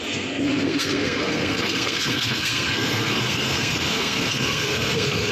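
KRL Commuter Line electric commuter train passing close by, its wheels running on the rails in a steady rumble. It gets louder about half a second in, then holds.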